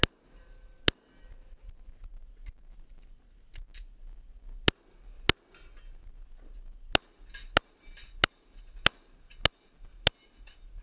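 Glock 19 9mm pistol firing about sixteen shots at steel targets: a quick few, a pause of several seconds, a pair, then a steady string about every half to two-thirds of a second. The steel plates ring faintly after the later hits.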